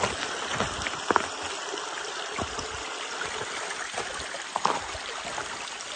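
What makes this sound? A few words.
river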